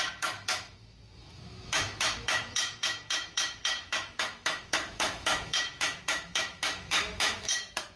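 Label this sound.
hammer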